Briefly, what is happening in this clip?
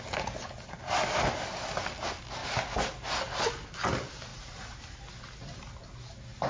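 Clear plastic window packaging and cardboard of a doll box crinkling and crackling as hands handle and open it, with scattered sharp clicks and taps.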